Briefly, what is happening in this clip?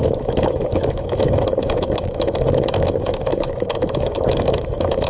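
Bicycle rolling over a rough, rutted dirt trail: the tyres crunch on the gravel while the bike rattles with a constant run of small clicks and knocks, a few harder jolts standing out.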